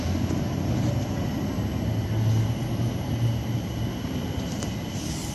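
Steady low rumble of vehicles and machinery around an airport, swelling a little midway, with a brief high hiss near the end.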